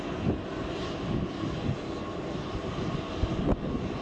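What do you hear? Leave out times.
Boeing 747-8's four jet engines rumbling steadily with a crackle as the jet climbs away after takeoff.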